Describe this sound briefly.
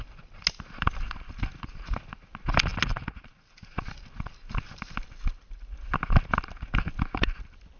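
A chocolate Labrador running on a forest trail, heard from a camera strapped to its body: rapid, irregular knocks and rustles of its footfalls and the jostling camera mount, with a few brief pauses.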